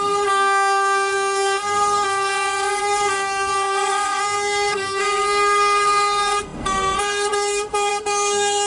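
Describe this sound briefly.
Truck air horns blowing as trucks drive past.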